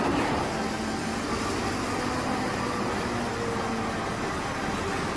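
Caterpillar 992G wheel loader's diesel engine running steadily under load as it tips a bucket of earth into a dump truck.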